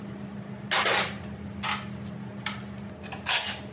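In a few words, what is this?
metal parts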